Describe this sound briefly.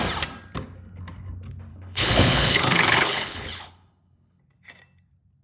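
Power drill with a twist bit boring into a wooden board, run in bursts.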